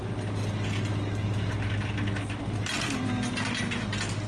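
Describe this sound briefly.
Shop-floor ambience: a steady low hum.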